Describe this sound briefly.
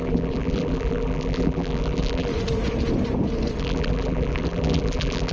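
Wind rushing over the microphone of a camera on a moving bicycle. Underneath it are scattered small ticks and rattles from the bike rolling along, and a steady low hum.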